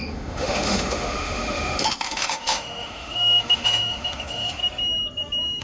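Japanese meal-ticket vending machine paying out change after the change button is pressed: coins clatter down into the metal change tray about two seconds in. A steady high beep then sounds from about three seconds in while the coins are picked out.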